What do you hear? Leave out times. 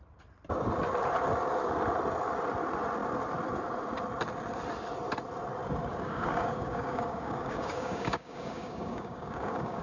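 Skateboard wheels rolling over rough asphalt, a loud steady roar broken by a few sharp clacks from the board.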